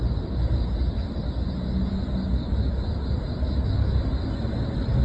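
Steady outdoor background: a low rumble under a faint, steady high-pitched chirring of insects.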